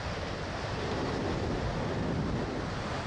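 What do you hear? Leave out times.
Ocean surf washing and breaking against shoreline rocks, with wind buffeting the microphone.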